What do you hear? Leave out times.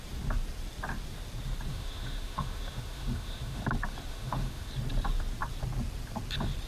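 Water lapping against a plastic fishing kayak's hull at sea, over a steady low rumble.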